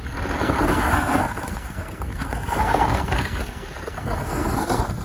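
Water sloshing and splashing as a plastic bucket is swished back and forth in shallow water, coming in two or three swells, over a low rumble of wind on the microphone.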